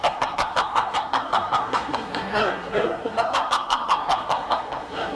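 Hearty laughter in a long run of quick, even ha-ha pulses, about six a second, loosening near the end.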